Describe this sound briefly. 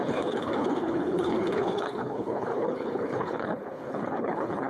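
The motor of a motorized tailwheel couch running as the couch spins in ground loops.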